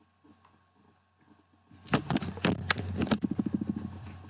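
Computer mouse scroll wheel ticking as a document is scrolled: a few sharp clicks about two seconds in, then a fast, even run of ticks that fades away.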